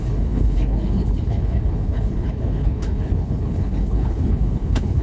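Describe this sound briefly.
Steady cabin noise of an Airbus A320 airliner in descent, heard from inside the cabin: the even rush of engines and airflow over the fuselage, with a faint steady hum running through it.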